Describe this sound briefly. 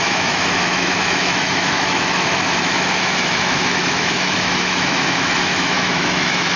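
Waste plastic film crushing and washing line running: steady machinery noise with a constant low hum.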